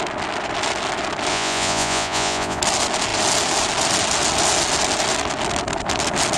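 Choppy sea waves washing against a rocky shore in strong wind, with gusts buffeting the phone's microphone; a steady rushing noise.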